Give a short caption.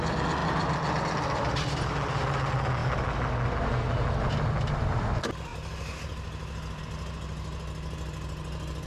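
Ride-on lawn mower engine running steadily.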